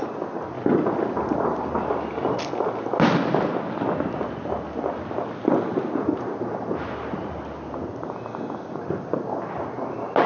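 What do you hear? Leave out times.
Firecrackers and fireworks going off.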